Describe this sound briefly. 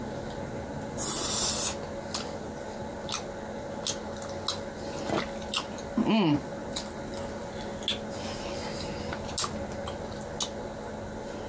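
Close-miked chewing of tteokbokki rice cakes and ramen noodles.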